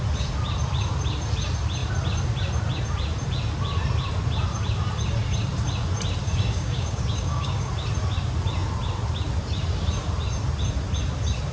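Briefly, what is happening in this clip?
Outdoor ambience.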